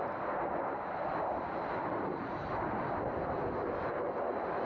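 Jet noise from a Eurofighter Typhoon's twin EJ200 turbofans as it flies a display manoeuvre overhead: a loud, steady rush with no distinct tones.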